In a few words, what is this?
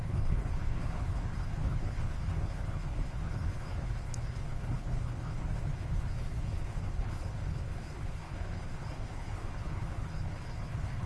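cricket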